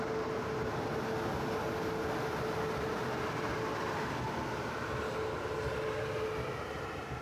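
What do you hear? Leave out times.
Moving passenger train running on its track: a steady rumble and rush of wheel and rail noise.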